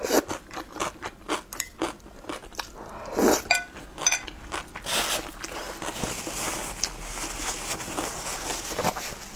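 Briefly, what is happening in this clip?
Close-miked eating: crunchy chewing with many small wet mouth clicks, broken by several louder slurps of noodles from a soupy bowl.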